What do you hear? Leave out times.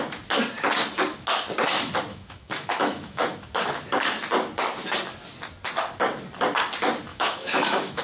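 Table tennis ball being struck back and forth with bats and bouncing on the table in a fast practice rally: a quick, steady run of sharp clicks.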